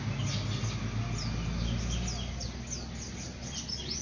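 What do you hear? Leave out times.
Small birds chirping.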